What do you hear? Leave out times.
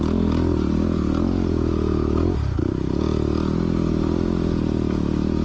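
Yamaha WR250R's single-cylinder four-stroke engine running under way, its pitch wavering up and down with the throttle.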